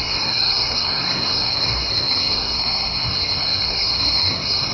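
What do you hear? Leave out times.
Crickets chirping in a steady chorus.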